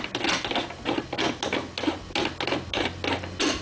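Steel reloading trim die being screwed down into the threaded top of a cast-iron reloading press: irregular metallic clicks and taps, about three a second, as the die and its lock ring are turned by hand.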